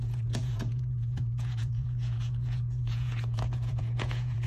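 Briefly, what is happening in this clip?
Paper dollar bills rustling and a clear plastic binder pocket crinkling as cash is counted and slid into it, with scattered light clicks and snaps. A steady low hum runs underneath.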